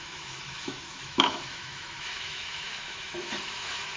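Chopped onions and tomatoes frying with a steady sizzle in a steel pan while a wooden spatula stirs and scrapes them. One sharp knock of the spatula against the pan comes about one and a half seconds in.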